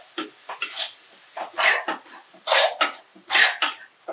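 Steel spatula scraping and stirring thick onion-tomato masala in an aluminium kadai, a short scrape with each irregular stroke, about two a second.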